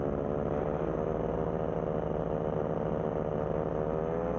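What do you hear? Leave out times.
VR150 paramotor's engine and propeller droning steadily in powered flight.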